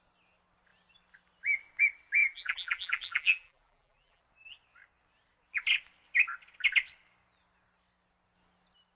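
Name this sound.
bird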